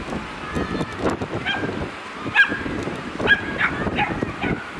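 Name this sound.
gull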